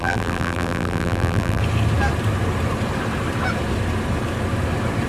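Canada geese giving a few short, soft honks while feeding, over a steady low rumble.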